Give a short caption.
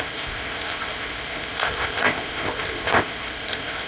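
Handling noise from a Drobo Mini storage enclosure being lifted and turned over by a gloved hand.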